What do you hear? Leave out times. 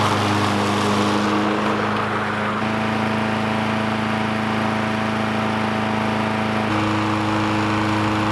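Walk-behind rotary lawn mower's small single-cylinder engine running steadily while cutting grass, fuelled with brake parts cleaner. Its note steps to a different pitch a few times.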